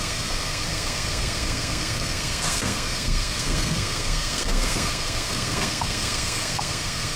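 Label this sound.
room tone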